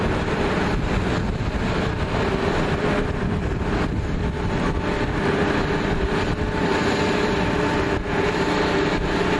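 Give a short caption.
Fire apparatus engines running steadily to pump water to the hose lines and the aerial platform's stream: a constant mechanical hum over a steady rushing noise.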